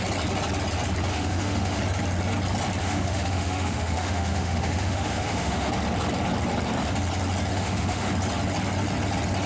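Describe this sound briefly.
Drag race car's engine running at a loud, steady idle during a pit warm-up.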